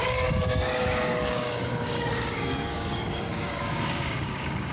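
Radio-controlled P-47 model airplane in flight: electric propeller noise blended with the simulated radial-engine drone of an ESS-Air sound unit. The pitch sags and then rises again as it flies. A brief low thump comes about half a second in.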